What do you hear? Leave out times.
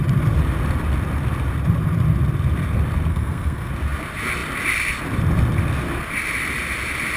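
Wind rushing over a camera microphone during a descent under an open parachute canopy, with low gusts swelling and easing throughout.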